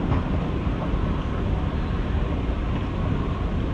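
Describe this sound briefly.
Escalator running: a steady low mechanical rumble with a few faint clicks.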